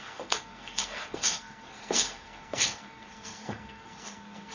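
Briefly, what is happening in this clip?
Whiteboard marker drawing on the board.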